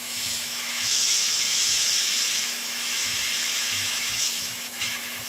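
Airbrush spraying black paint through scale netting onto a lure: a steady airy hiss that swells about half a second in and eases off near the end, over a faint steady low hum.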